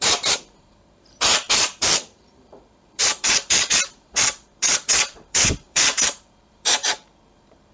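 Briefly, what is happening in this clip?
Compressed-air blow gun giving dozens of short hissing blasts in quick runs.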